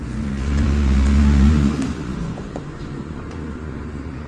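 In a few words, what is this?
vehicle engine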